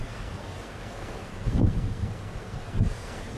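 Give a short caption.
Wind buffeting the microphone over a steady rush of sea and wind, with several sudden low thumps of gusts.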